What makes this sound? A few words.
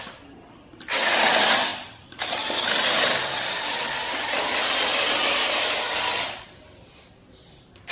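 robot car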